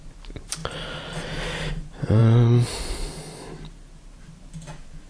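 A man breathing out, then a short hummed "mm" lasting about half a second, with a single click about half a second in.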